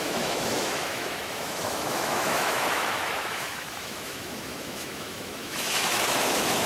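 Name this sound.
ambient noise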